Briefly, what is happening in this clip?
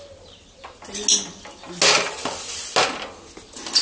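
Wire birdcage clinking and rattling as hands work at its door and put a fitting back inside: a series of sharp metallic knocks with pauses between them.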